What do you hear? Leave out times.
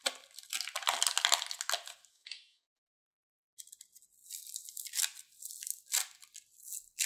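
A plastic piping bag packed with foam beads crinkles and crackles as it is handled and squeezed. The foam beads crunch as they are pushed out and pressed onto slime, in two long bouts of dense crackling with a short break between them. A few faint clicks come before the crackling begins.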